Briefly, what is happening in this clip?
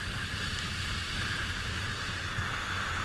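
Water rushing and spraying at speed as a barefoot water skier is towed across the lake, with wind buffeting the microphone.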